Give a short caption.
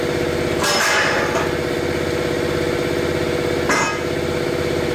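A steady mechanical hum runs under the work, broken by a few sharp metallic knocks.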